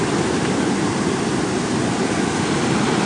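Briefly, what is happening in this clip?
Small mountain creek tumbling down a rocky slope.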